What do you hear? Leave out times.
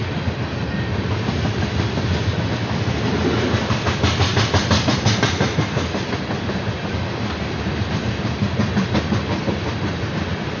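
Railroad tank cars of an oil train rolling past close by: a steady rumble of steel wheels on rail, with repeated clicks as the wheel sets cross rail joints.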